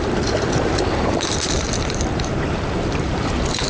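Steady wind and surf washing against jetty rocks, with a few sharp clicks and rattles from a popper lure and its hooks being handled: a cluster about one and a half seconds in and a single louder click near the end.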